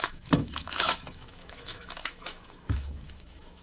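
Glossy trading cards being shuffled through in gloved hands: a few faint, brief slides and taps of card against card.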